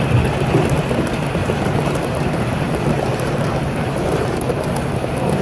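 HO scale model passenger cars rolling past close by on the track: a steady rolling noise of small metal wheels on rail, with faint ticks.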